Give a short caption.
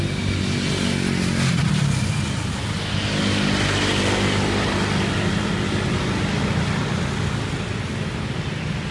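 Street traffic: motorcycles and cars passing on a wide city road, engines rising and fading with each pass.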